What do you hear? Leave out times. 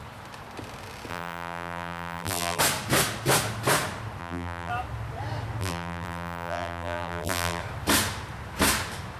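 Hammer striking wood framing.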